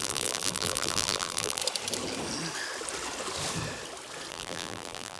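Choppy sea slapping and sloshing against a small boat's hull, with wind gusting over it.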